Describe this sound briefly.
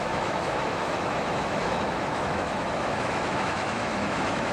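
Chicago 'L' Brown Line train of stainless-steel cars running on the elevated track and passing close by as it comes into the station: loud, steady noise of wheels on the rails.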